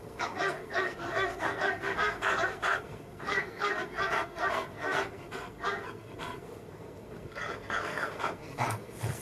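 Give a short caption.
A dog panting in quick, even breaths.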